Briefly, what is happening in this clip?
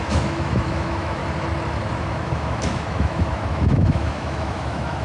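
Fire engine diesels idling in the station bays, a steady hum with a held tone.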